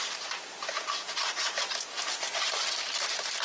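A folding knife blade scraping and picking at the fold of a kraft-paper padded mailer, the paper crinkling in a scatter of small scratches and ticks. The blade is dull, so it catches and scrapes rather than slicing cleanly.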